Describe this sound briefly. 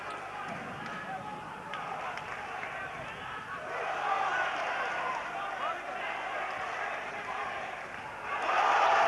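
Boxing arena crowd noise: a mass of spectators' voices shouting and calling out, swelling and fading in waves.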